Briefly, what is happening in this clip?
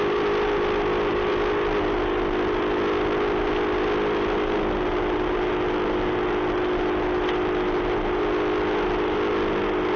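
40 hp Mercury outboard motor running at speed under steady throttle.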